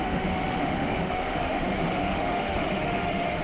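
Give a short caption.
Prague Metro Line B 81-71M train running at speed.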